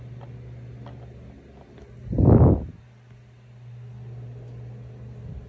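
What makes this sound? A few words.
hum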